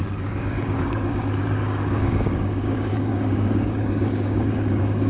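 Boat outboard motor running steadily with an even low hum. A couple of light clicks sound right at the start.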